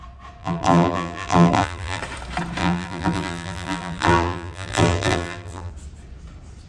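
Dishware clattering as fried fish is tipped from a metal tray onto a plate on a wooden table: a handful of sharp knocks, the loudest about half a second in and two more between four and five seconds in, with softer rubbing and tapping between them.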